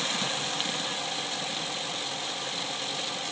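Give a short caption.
Land Rover Discovery II engine running with the power steering pump's growl and whine, while the serpentine belt tensioner is worked with a breaker bar to test whether the noise comes from the pump.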